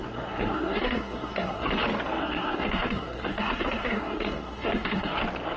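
Telephones being dialed in a speed race between the old and touch-tone ways: rapid, irregular mechanical clicking of dials and keys in short clusters.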